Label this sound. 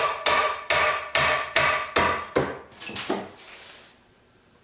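hammer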